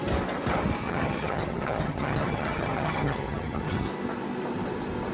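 Steel hammer head ground against the spinning abrasive wheel of a pedestal grinder: a rough, irregular scraping. About three and a half seconds in the steel comes off the wheel and the grinder runs on steadily without load.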